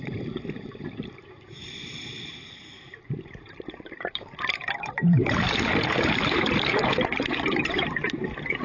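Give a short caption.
Scuba diver breathing through a regulator underwater.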